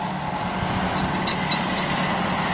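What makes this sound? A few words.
tractor engine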